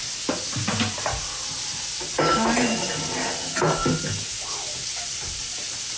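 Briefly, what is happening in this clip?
Beyond Meat plant-based burger patties sizzling steadily in grapeseed oil in a hot frying pan. Several sharp clinks and knocks of utensils and seasoning containers against the pan and counter.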